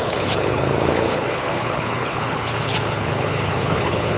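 Squirrel model airplane's motor and propeller droning faintly in flight overhead, the pitch bending slightly as it flies past.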